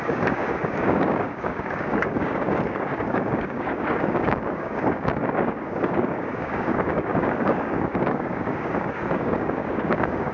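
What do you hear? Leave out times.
Wind buffeting the microphone of a helmet camera on a moving road bicycle: a steady rushing noise that swells and eases in gusts.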